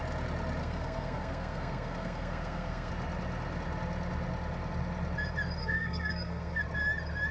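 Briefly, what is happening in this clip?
D-50 A-15 crawler bulldozer's diesel engine running steadily as it pushes soil aside with its blade.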